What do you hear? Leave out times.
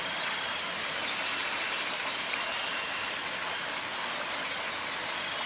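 Steady outdoor background noise, an even hiss, with faint short high chirps here and there.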